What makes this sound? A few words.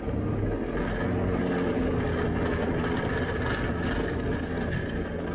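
airplane engine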